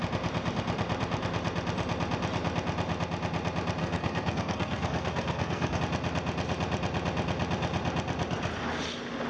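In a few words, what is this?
hydraulic breaker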